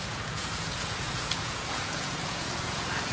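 Steady rain on a wet street mixed with the low rumble of traffic.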